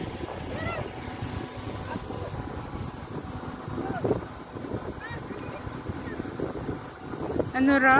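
Steady low rumble of a car driving, with wind rushing on the microphone and faint voices in the background. A louder voice cuts in right at the end.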